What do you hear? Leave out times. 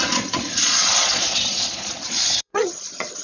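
Potato and tomato curry sizzling in an aluminium kadhai, with a little water just added to soften the potatoes.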